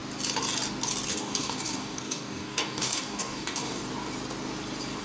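Metal spoon stirring milk in a steel pot, scraping and clinking against the pot's sides in several short strokes, the busiest about half a second in and again about two and a half seconds in.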